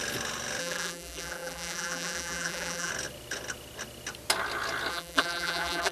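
Benchtop spectrophotometer whirring and clicking while it measures the blank, a steady whir broken by short pauses and a few quick clicks in the second half. It stops near the end, once the blank is set to 100% transmittance.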